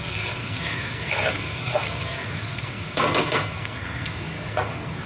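Onion and potato tempering sizzling in oil in a nonstick kadhai as a spoon stirs and scrapes through it. A little past halfway come three quick sharp knocks, and a single one follows about a second later.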